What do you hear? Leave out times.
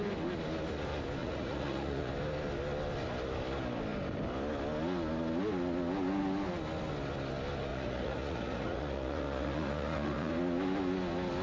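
Off-road motorcycle engine heard from on the bike, revving up and down again and again as the throttle opens and closes over sand dune terrain.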